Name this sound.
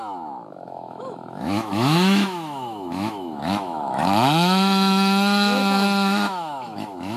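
chainsaw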